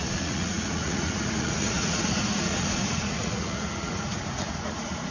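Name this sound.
car engine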